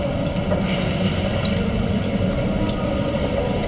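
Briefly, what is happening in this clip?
Underwater ambience in a swimming pool: a steady low rumble with a faint steady hum and a few scattered light clicks.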